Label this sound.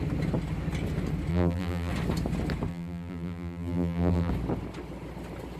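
truck engine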